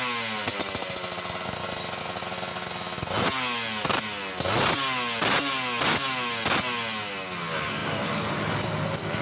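Kawasaki Ninja RR's 150 cc two-stroke single-cylinder engine running, blipped repeatedly with the throttle. The revs jump and fall back each time: a couple of blips early, then a quick run of about six between about three and seven seconds in, before it settles. The engine has just been reassembled after a water pump seal replacement.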